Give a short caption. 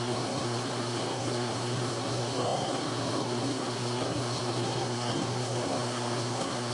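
Metal lathe coming up to speed and running steadily while a large twist drill in the tailstock chuck bores into the spinning metal workpiece.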